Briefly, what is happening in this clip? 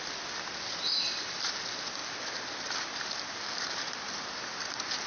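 Puppies rustling and scratching in dry leaf litter and undergrowth: scattered light clicks and rustles over a steady faint hiss.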